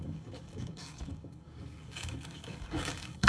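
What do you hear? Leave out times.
Kitchen knife cutting and handling green onions on a plastic cutting board: rustling of the stalks and a few knocks of the blade on the board.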